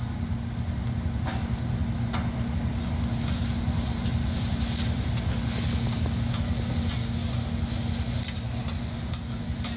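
Fried rice sizzling on a steel teppanyaki griddle, the hiss growing louder about three seconds in, while metal spatulas scrape and clack against the plate, with a few sharp taps in the last few seconds. A steady low hum runs underneath.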